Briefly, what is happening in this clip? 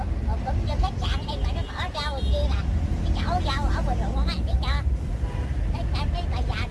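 Steady rumble of road traffic with motorbikes and trucks passing, under indistinct talking nearby and a thin plastic bag rustling as greens are bagged.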